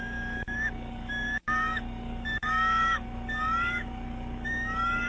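Bald eagle calling: a series of about five thin, high whistled notes, each rising slightly and breaking off, about one a second.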